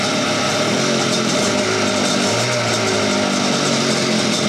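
1990 Sea-Doo SP's Rotax 587 two-stroke twin running out of the water and revved just barely, its pitch lifting briefly twice. It is running on a new magneto that is charging the battery.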